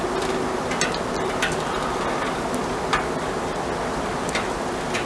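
Soup simmering in a pot on a wood stove: a steady soft hiss with small irregular pops and ticks.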